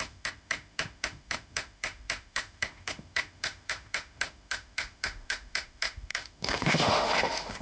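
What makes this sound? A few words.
knife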